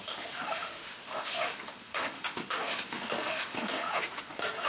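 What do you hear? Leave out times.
Metal ladle scraping and clinking against a metal pan while stirring chicken tikka masala, in several bouts with pauses between. Under it, the sauce sizzles steadily as it cooks.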